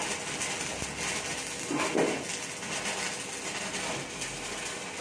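Stick (shielded metal arc) welding arc crackling and sizzling steadily as an electrode burns along a horizontal (2G) groove joint on steel plate.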